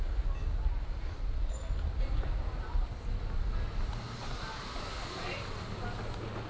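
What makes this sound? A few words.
street noise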